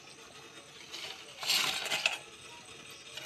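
Metal kitchen clatter and scraping as the aluminium kadai of finished chana masala is handled on the gas stove to take it off the heat. It comes in a few short bursts, the loudest about one and a half seconds in.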